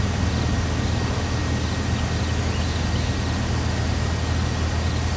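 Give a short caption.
Cessna 150M's four-cylinder Continental O-200 engine running steadily at low power.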